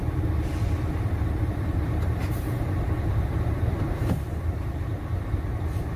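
Car-transporter truck's engine idling with a steady low rumble, with a couple of brief light ticks partway through.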